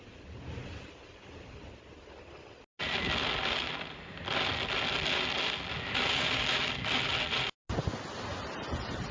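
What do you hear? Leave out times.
Typhoon-force wind and rain: gusts buffeting the microphone in a rushing noise.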